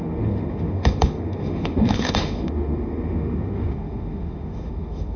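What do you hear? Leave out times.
Hard plastic toy kitchen pieces, a spatula and a small frying pan, handled and set in place: scattered light clicks and taps.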